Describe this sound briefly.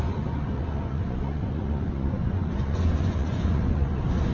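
Steady low rumbling background noise with a few faint, brief hisses on top.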